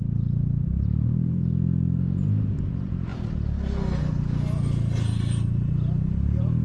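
Mazda Miata's four-cylinder engine and exhaust pulling away under acceleration. The revs rise, drop back at a gear change about three seconds in, and rise again near the end, with a rushing noise in the middle.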